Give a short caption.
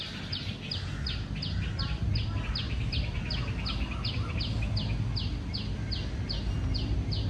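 Outdoor ambience.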